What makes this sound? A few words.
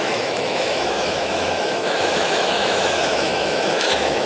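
gas torch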